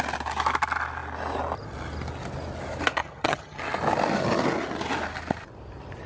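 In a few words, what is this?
skateboard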